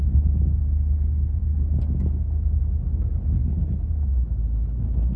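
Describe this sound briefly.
HMMWV M998 driving along a dirt road at a steady pace: a low, steady rumble of its diesel engine and drivetrain from inside the open cab.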